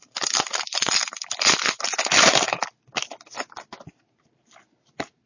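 Foil wrapper of a Donruss Optic baseball card pack being torn open and crinkled: a dense run of crackling for about three seconds. After that come a few scattered light clicks as the cards are handled.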